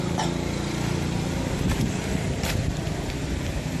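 Diesel engine of an asphalt paver running steadily, with a couple of short metallic knocks about two and three seconds in.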